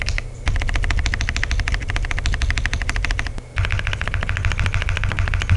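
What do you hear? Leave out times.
Fast, continuous typing on a KBDfans Tofu65 2.0 mechanical keyboard with lubed and filmed WS Morandi linear switches, PBT keycaps and a polycarbonate plate, with no case foam.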